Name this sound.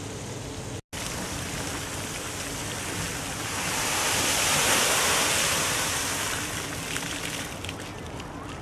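fountain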